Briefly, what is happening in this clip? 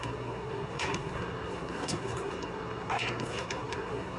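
A long click-type torque wrench ratcheting on a 36 mm socket over repeated strokes while tightening a Ford F-150's front wheel-bearing hub nut.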